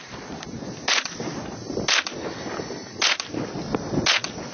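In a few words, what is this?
gunshot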